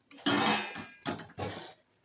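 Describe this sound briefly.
Washed gongura leaves tipped into a kadai.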